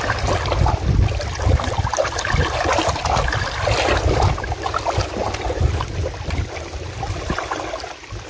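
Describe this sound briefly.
Small waves lapping and splashing against a rocky lake shore, with wind rumbling on the microphone.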